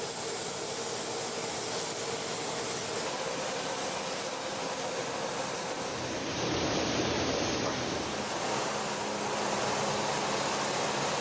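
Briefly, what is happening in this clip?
Steady noise of a yarn-drying heat chamber's machinery running.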